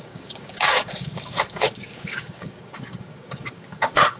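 Plastic Blu-ray case being opened and handled: a short rustle about half a second in, then a few sharp clicks and snaps, the loudest about three and a half seconds in.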